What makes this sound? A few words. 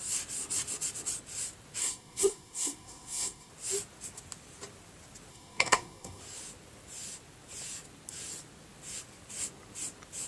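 sponge on paper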